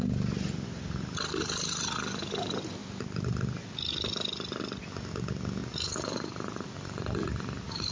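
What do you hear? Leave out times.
Calico kitten purring faintly while being petted.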